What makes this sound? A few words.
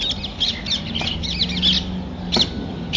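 bird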